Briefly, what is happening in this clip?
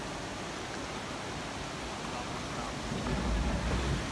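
Water rushing along a log flume's channel as the log boat floats through it: a steady wash that grows louder.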